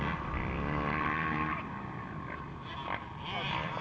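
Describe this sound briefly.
Dirt bike engines running, with revs that rise and fall several times.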